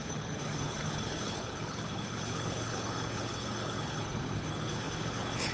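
A steady low mechanical rumble with hum and a faint high hiss, like a running engine or machine.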